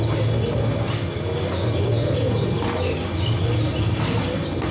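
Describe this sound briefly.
Hands kneading sticky palm-fruit and wheat-flour dough in a steel bowl: soft, irregular pressing and squishing, with a few sharp clicks.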